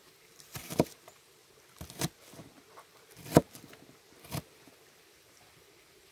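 A handful of light clicks and knocks, spaced about a second apart, from camp cooking gear being handled while instant noodles are prepared.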